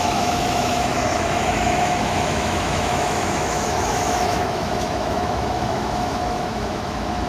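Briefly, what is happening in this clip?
Floodwater washing across the street and pavement while a city bus's engine runs as it pushes through the water, a steady rushing noise. A faint whine wavers up and down.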